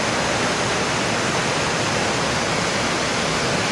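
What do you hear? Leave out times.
Steady rush of a river and small waterfall tumbling over rocks.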